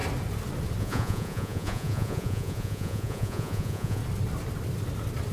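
Library room ambience: a steady low hum under an even hiss, with a few faint clicks or ticks scattered through it.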